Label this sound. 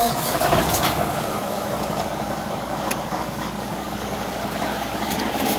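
truck engine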